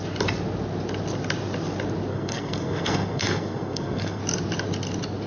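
Pliers tightening a small fitting on a foam dart blaster: faint scattered metallic clicks and scrapes, the two loudest about three seconds in, over a faint steady hum.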